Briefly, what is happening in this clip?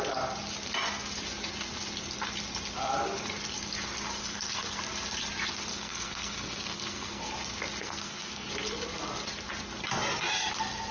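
Masala-coated fish sizzling in hot oil in a stainless steel frying pan.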